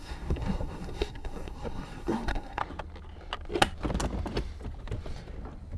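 Plastic clicks, knocks and wire rustling as a double-DIN radio in its plastic dash bezel is worked and pushed into a Mazda MX-5 Miata's dashboard, with the bezel clips popping into place. The clicks come scattered, the loudest about three and a half seconds in, over a low steady hum.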